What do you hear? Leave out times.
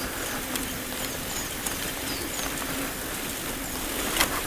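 Bicycle ridden over a bumpy dirt road: steady tyre and riding noise, with sharp knocks and rattles from the bike at irregular moments as it hits bumps and ruts.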